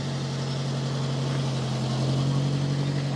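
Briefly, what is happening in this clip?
Alfa Romeo Giulia coupé's twin-cam four-cylinder engine running steadily at low revs as the car creeps forward.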